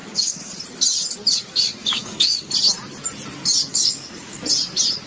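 Baby macaque giving a rapid string of short, high-pitched squeaks, some sliding down in pitch, while an adult monkey grabs and holds it down.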